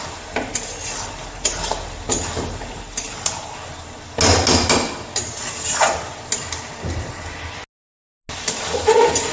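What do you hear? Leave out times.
A steel spatula stirring and scraping chickpeas and potato pieces in an aluminium kadai, with repeated clinks and scrapes against the metal pan.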